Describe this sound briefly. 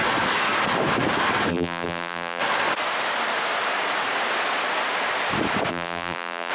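Steady rushing ride noise of an aerial cable car cabin in motion.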